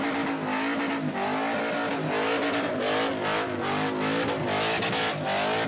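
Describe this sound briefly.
V8 Holden Commodore doing a burnout: the engine is held at high revs while the rear tyres spin in smoke.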